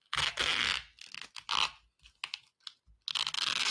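Plastic wrapping on a comic being pulled and handled, crinkling and tearing in three loud rustling bursts.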